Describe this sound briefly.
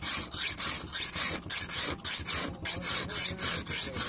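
A long steel hand file scraping back and forth across a hand-forged steel knife blade clamped in a wooden jig, shaping the blade, in quick, even, repeated strokes.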